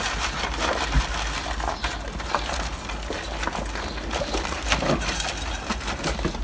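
Saanen kid goats eating from plastic bowls: irregular soft crunching and small clicks as they chew and nose through the feed.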